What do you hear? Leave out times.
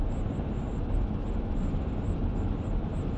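Steady road noise inside a car cruising at highway speed, mostly a low rumble from the tyres and engine.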